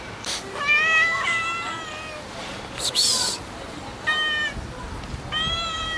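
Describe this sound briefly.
Several stray cats meowing repeatedly to beg for food, about five separate meows.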